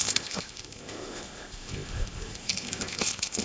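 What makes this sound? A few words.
carabiners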